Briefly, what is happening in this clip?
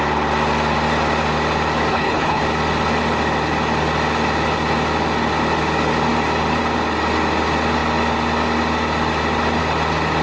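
Single-engine piston propeller aircraft running at takeoff power, heard from inside the cabin: a loud, steady engine and propeller drone.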